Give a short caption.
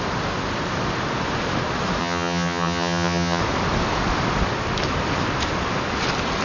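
Sea surf breaking and washing up a pebble beach in a steady rush, with some wind on the microphone.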